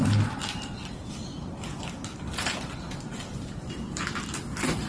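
A packet being cut and pulled open with a hobby knife: faint crinkling and scraping of the packaging, with a sharper crackle near the end. A short low hum from a man's voice is heard at the very start.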